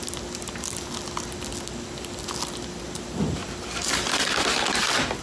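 Paper gift bag and plastic wrapping crinkling as they are handled: faint light rustles and clicks at first, then a louder burst of crinkling about four seconds in that lasts about a second.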